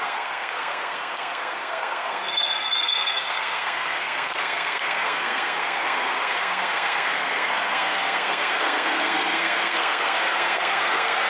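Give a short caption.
Steady outdoor background hiss that grows slightly louder.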